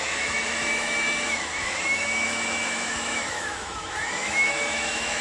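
Handheld electric blower running in pulses: its motor whine speeds up to a high steady pitch, holds for a second or so, then slows and drops, three times over, over a steady whooshing hum.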